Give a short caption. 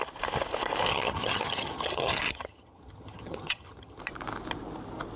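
Scraping and rustling with sharp knocks as a magnet-fishing rope is pulled up hand over hand against a concrete railing.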